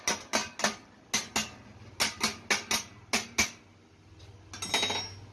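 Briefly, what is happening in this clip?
Chipping hammer striking the fresh welds on an empty steel refrigerant cylinder, knocking off slag.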